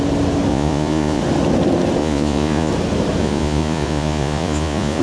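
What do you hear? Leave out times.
Steady low outdoor rumble, over which a spinning reel is handled and cranked to retrieve line.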